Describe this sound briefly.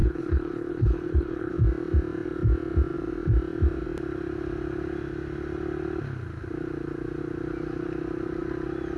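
Honda Winner 150 single-cylinder engine with an aftermarket exhaust (baffle removed) running steadily at cruising speed, heard from the rider's seat.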